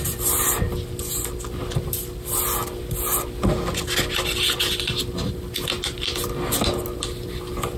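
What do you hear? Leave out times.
Sheet of origami paper being folded by hand: the paper slides and rustles on the table, with short sharp crackles each time a crease is pressed and run down with the fingers.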